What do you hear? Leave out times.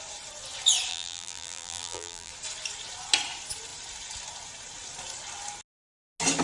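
A spiced onion-and-pea masala frying faintly in a kadhai on a gas burner.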